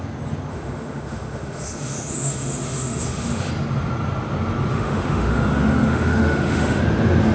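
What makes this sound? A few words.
vehicle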